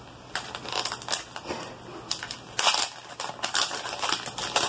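Foil wrapper of a Japanese Pokémon booster pack being crinkled and torn open by hand, with no scissors: faint, irregular crackling and small rips starting about half a second in.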